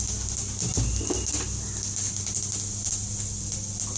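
Mustard seeds and urad dal crackling in hot oil in a kadai: irregular sharp pops, several a second.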